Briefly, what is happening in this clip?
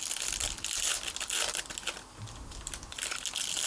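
Stacks of trading cards being handled and moved on a tabletop: steady crinkling, rustling and card clicks.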